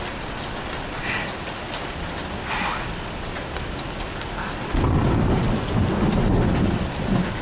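Steady rain falling, with a low rumble of thunder that starts about five seconds in and dies away over the next two seconds.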